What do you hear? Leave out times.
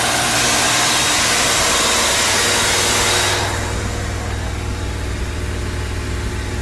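Freshly installed Blue Print small-block Chevy V8 crate engine running at a steady fast idle, held at around 2000–2500 rpm to break in the new camshaft.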